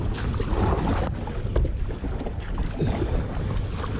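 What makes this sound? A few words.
kayak paddling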